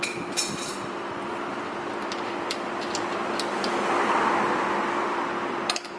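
A few light metallic clicks and clinks from hands working the A/C suction hose and its fittings, over a steady hum. A rush of noise swells up past the middle and stops abruptly with a click near the end.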